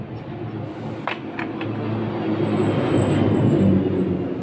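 A heavy truck passing close by on the road: its engine and tyre rumble swells to a peak about three to four seconds in, then starts to fade. A couple of sharp metal clinks come about one and a half seconds in.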